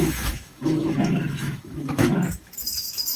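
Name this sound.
dog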